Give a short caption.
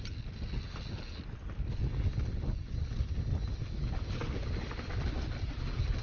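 Wind rumbling on the microphone over the rattle of a mountain bike riding a trail, with a few sharp clicks and knocks.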